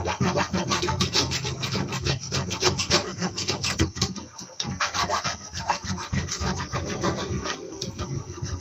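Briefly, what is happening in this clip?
Small hand file rubbing back and forth in quick short strokes on a starter contactor's copper contact strip, scraping off carbon deposits left by arcing.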